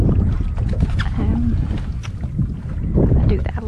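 Wind rumbling on the microphone over open water from a small boat, with brief indistinct voice sounds in the middle and near the end.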